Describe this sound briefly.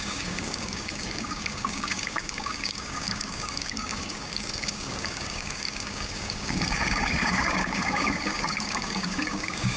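Scuba regulator exhaust bubbles heard underwater: a steady bubbling wash of exhaled air.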